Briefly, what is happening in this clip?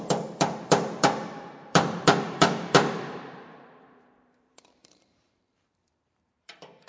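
A metal tool striking the steel carrying handle of an old P&H AC arc welder to knock it loose. Nine sharp clangs in two quick runs of five and four, each with a ringing tail.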